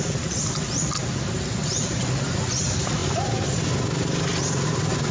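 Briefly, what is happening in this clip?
Steady low engine-like rumble that grows slowly louder.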